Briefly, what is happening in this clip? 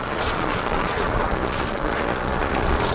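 Electric roller-shutter garage door rolling up, a steady rumble with faint clicks from the slats, with footsteps on gravel.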